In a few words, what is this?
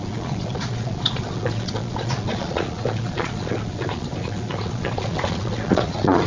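water tap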